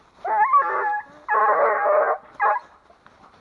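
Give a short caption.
Hunting dogs worrying a fox.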